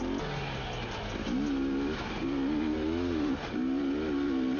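Dirt bike engine running hard on the trail, its pitch wavering with the throttle; the revs dip and climb back up a few times.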